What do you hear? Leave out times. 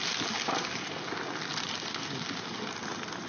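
Wood-frame building under construction burning fully involved: a steady rushing crackle with scattered sharp pops and snaps.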